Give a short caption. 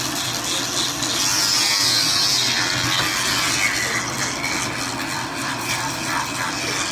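A toothbrush scrubbing teeth.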